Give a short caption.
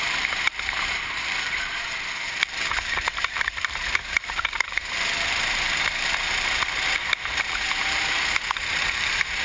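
Racing kart engine running hard, heard on board through a helmet-mounted camera, its pitch rising and falling with the throttle through the corners. Wind rushes over the microphone, and other karts' engines run close by.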